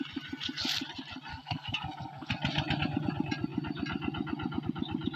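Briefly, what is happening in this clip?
Single-cylinder diesel engine of a two-wheel walking tractor chugging with rapid, even firing pulses as it pulls a loaded trailer over muddy ground.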